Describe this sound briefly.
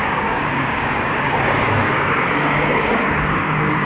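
Road traffic on a wide city street: a steady wash of car tyre and engine noise as cars pass.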